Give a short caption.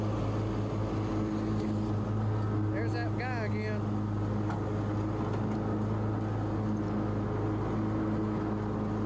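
John Deere Z-Trak zero-turn mower running steadily while mowing, a loud, even engine hum with no change in pace.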